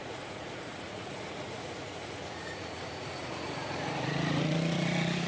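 Peugeot P4 military 4x4s driving through a muddy, water-covered track. From about three and a half seconds in, an engine note rises in pitch and grows louder as the lead vehicle comes close.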